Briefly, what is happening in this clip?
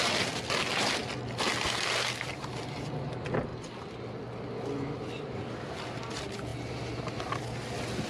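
Plastic bags and packaging crinkling and rustling as gloved hands dig through trash in a dumpster, in two spells of louder crackling early and late, with scattered knocks. A steady low hum runs underneath.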